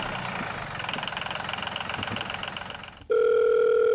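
Tractor engine running steadily and easing off a little, then about three seconds in it cuts off abruptly and a loud, steady telephone dial tone begins.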